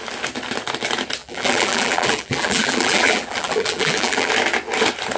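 Packaging being handled: an uneven crinkling and rustling broken by small clicks and taps, loudest about halfway through.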